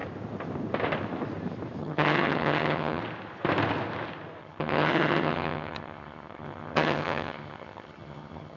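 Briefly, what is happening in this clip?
Daytime fireworks: aerial shells bursting in colored smoke in quick succession.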